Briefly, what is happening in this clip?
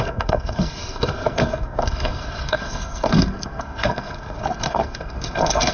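Hand tools and plastic engine-bay parts being handled while screws and cover pieces come off: irregular sharp clicks and knocks, a few louder.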